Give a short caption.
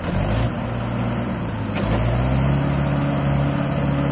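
Diesel farm tractor engine running at idle.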